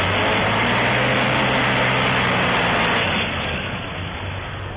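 Heavy dump truck's diesel engine running hard as the truck pulls up out of shallow water off a ferry ramp onto a gravel shore, with a steady low engine note that eases off about three and a half seconds in.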